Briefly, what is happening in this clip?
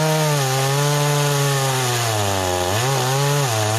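Oleo-Mac GSH 510 two-stroke chainsaw at full throttle, cutting down through a large log.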